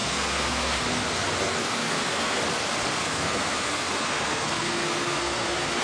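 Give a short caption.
Several Märklin HO model trains running on metal M-track: a steady rushing rattle of wheels on the stamped rails, with faint motor hums beneath it.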